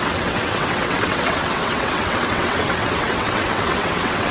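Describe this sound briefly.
Rain pouring steadily.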